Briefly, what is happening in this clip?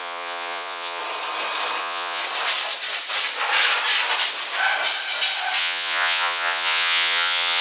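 Handheld power tool scouring paint off a steel tractor part.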